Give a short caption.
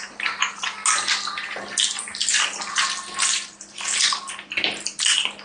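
Close-miked wet eating sounds: rice and curry squished between the fingers and chewed with the mouth open. Many short, irregular wet squelches and smacks.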